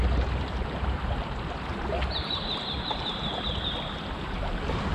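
River water running and lapping, with a low rumble throughout. About two seconds in, a high, rapidly pulsed trill starts; it falls slightly in pitch and stops after about two seconds.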